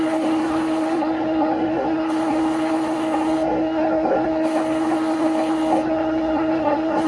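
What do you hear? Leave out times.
Simulated CNC lathe sound from a lathe simulator program as it runs a threading cycle.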